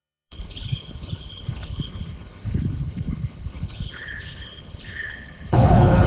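Silent for the first half second, then a steady high-pitched drone of insects with short, repeated bird chirps over it. About a second before the end it cuts off abruptly and a different mix of sounds takes over.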